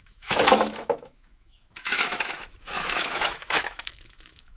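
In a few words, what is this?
breaking sound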